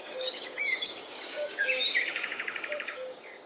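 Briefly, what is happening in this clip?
Several woodland birds singing and chirping, with quick trills and short repeated calls.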